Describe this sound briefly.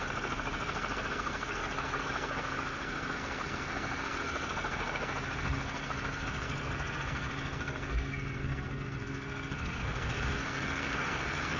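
Small helicopter's engine and rotor running steadily in flight, a steady low hum under a rushing noise, heard from the open cabin side.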